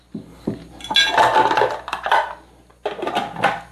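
Clear plastic lid of a food processor being handled and fitted onto its bowl: a run of plastic clatters and knocks, then a second shorter cluster about three seconds in.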